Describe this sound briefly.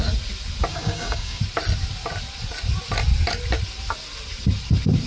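Irregular sharp clicks and light knocks.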